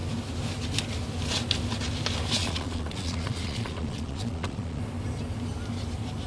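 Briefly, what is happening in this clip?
Steady low hum inside a pickup truck's cab.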